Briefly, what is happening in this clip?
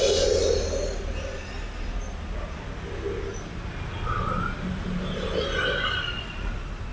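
Low steady background hum with faint, distant bird calls a few times.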